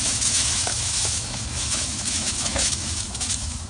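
Dry fallen leaves rustling and crunching in quick, irregular crackles as a large dog digs, pounces and scrambles through them, its paws scuffing the ground.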